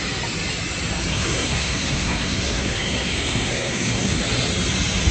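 Steady hiss of steam from a steam locomotive standing at the platform, with faint voices in the background.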